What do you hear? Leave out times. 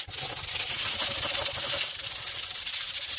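Rust being sanded off a steel handsaw blade by hand with 100-grit aluminium oxide sandpaper.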